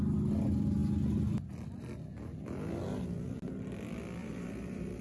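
ATV engines running hard in mud. A loud, steady engine note stops abruptly about a second in, and then another quad's engine revs with a rising pitch.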